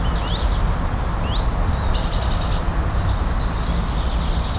09:29 Berlin Buch, Lietzengraben - wetland ambience. Bird pulling fake fur from the microphone's wind protection.
Deutschland, 16 April 2022